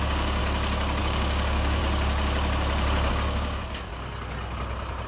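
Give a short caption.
Sterling Condor garbage truck with a Labrie Expert body, its diesel engine running with a steady, constant hum.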